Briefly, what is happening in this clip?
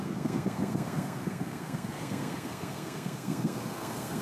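Ocean surf breaking on the beach with wind buffeting the microphone, a steady low rush.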